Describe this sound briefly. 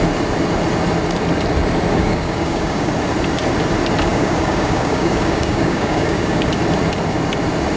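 Steady driving noise of a car on a wet road, heard from inside the cabin: tyre hiss and engine running at a constant speed.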